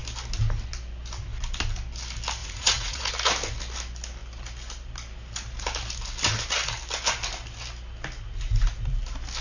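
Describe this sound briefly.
Foil trading-card pack wrappers crinkling and tearing as hockey card packs are opened, with cards riffled and handled in rapid rustling clicks. A few dull knocks of card stacks against the table.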